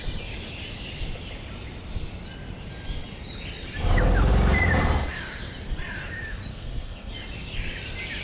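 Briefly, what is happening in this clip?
Birds chirping and singing.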